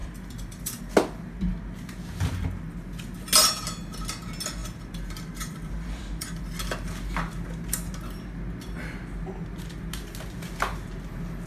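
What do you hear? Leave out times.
Small metal parts clinking and knocking as a bicycle chainring is fitted to the crank spider with its chainring bolts, in scattered clicks.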